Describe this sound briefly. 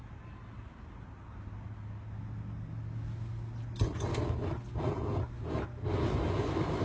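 Propane venturi burner firing into a small homemade furnace, its roar growing steadily louder as the gas regulator is turned up.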